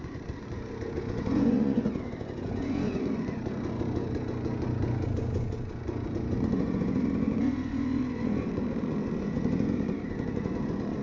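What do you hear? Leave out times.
250 cc two-stroke dirt bike engine running under load on a trail ride, its pitch rising and falling again and again as the throttle is worked.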